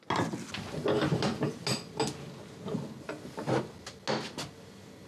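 Knocks, clicks and scrapes of a Kenwood Chef A701A food mixer's aluminium die-cast gearbox assembly being handled and set down on a wooden workbench, irregular, with a few sharper clunks.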